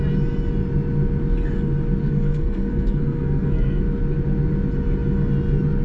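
Steady cabin noise inside a Boeing 787-9 on the ground: a low rumble with a constant whine running under it.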